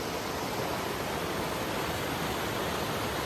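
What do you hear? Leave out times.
A mountain stream rushing over granite boulders and small cascades, as a steady, even rush of water.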